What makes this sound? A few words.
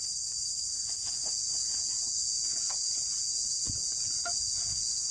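insects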